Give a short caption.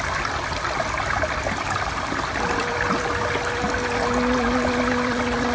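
A steady rushing like running water.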